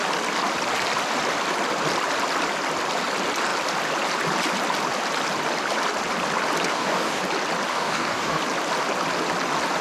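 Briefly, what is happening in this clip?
A rocky mountain stream runs over a riffle with a steady rushing hiss.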